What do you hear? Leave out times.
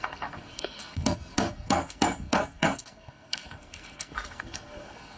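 Claw hammer driving a nail into a wooden door plank: sharp strikes of metal on metal and wood in quick runs of five or six blows, with pauses between the runs.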